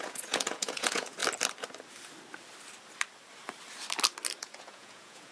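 A clear plastic bag of LEGO pieces crinkling as it is handled, with light clicks of small plastic bricks being set down. The crinkling and clicking are busiest in the first two seconds, then thin to a few scattered clicks.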